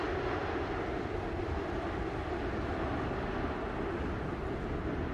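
Jet engines of a Boeing 787 Dreamliner airliner during its landing rollout on the runway: a steady, even rushing noise.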